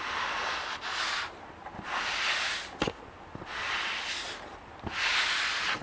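Sponge wiping thick stove polish back and forth across the cast-iron top of a Morso Squirrel stove: a run of hissy rubbing strokes, about five, with one sharp click about halfway through.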